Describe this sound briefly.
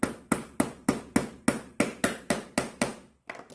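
A claw hammer tapping a small metal pinion gear onto the shaft of a 775 DC motor. A few light taps come first.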